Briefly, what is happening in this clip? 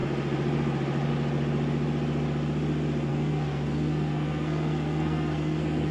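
A 4x4's diesel engine running at steady, unchanging revs.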